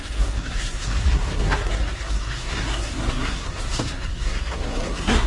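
A dog panting, over a steady low rumble from the camera being carried along.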